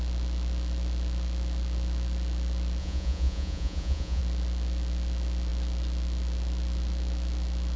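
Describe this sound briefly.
Steady low electrical hum with a faint even hiss, unchanging throughout: mains hum picked up in the recording.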